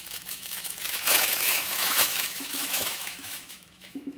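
Clear plastic shrink-wrap film being pulled off and crumpled from a sealed e-reader box, crinkling and crackling. It is loudest in the first half and thins to a few faint crinkles near the end.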